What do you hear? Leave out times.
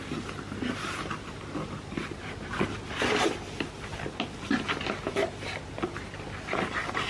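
Cardboard parcel and small paperboard product boxes being handled and opened by hand: irregular rustles, scrapes and light taps.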